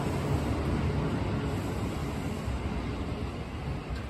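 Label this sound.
train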